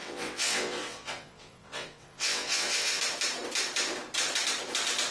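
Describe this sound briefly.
1926 Remington No. 12 manual typewriter being typed on: fast runs of sharp keystroke clacks as the typebars strike the platen, with a few short breaks.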